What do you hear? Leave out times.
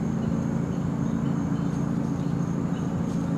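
Woodland background: a steady low hum and a continuous high insect drone.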